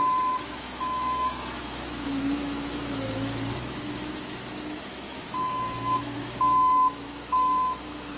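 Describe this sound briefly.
Bobcat S450 skid-steer loader's diesel engine running as the machine manoeuvres, with its reversing alarm sounding in short groups of two to four loud beeps, several times over.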